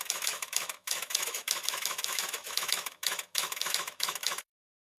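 Typewriter keys clacking in a quick run of about six strikes a second, with two brief pauses, used as the sound for text typing out on screen. It cuts off suddenly about four and a half seconds in.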